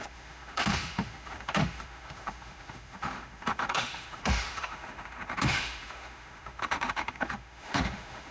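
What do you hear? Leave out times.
Plastic trim clips snapping loose, with knocks, as the upper dash trim panel of a 2014 Tesla Model S is pulled off by hand: about ten sharp snaps spread irregularly.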